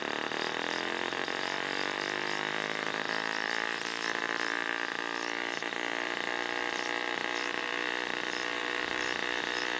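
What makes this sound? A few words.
model engine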